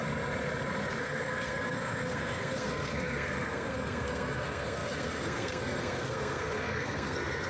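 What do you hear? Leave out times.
Remote-control Cat 336D scale hydraulic excavator running steadily as it digs, a constant engine-like drone.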